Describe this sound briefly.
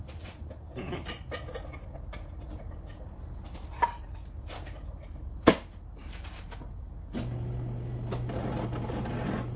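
Sharp metal clanks and knocks of parts and tools being handled at a steel bench vise.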